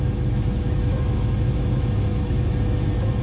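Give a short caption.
2004 Bell 407 helicopter in flight: a steady low rotor drone with a constant whine above it, unchanging throughout.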